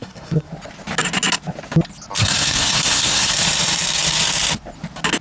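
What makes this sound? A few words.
arc welder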